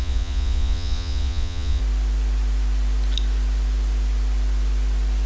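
Steady electrical mains hum: a constant low buzz with a ladder of overtones, and one faint click a little past the middle.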